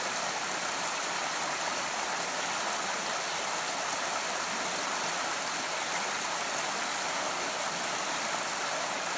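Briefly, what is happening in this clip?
Small stream running over rocks, a steady, even rush of water.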